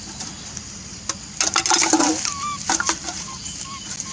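A puppy chewing an aluminium drink can in dry grass: a loud flurry of crackling and crunching about halfway through, with more crackles just after, and a few short, soft, high peeps in between.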